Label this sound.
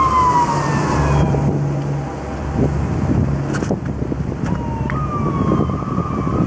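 siren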